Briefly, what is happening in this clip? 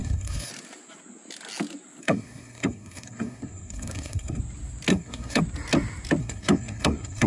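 Hand driver working a hose clamp on a diesel charge pipe, with sharp metallic clicks and scrapes.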